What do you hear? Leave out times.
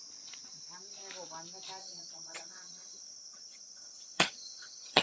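Steady high-pitched insect chorus, a constant shrill trilling of crickets.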